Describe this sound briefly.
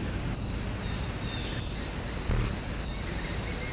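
A steady, high-pitched insect trill pulsing evenly throughout.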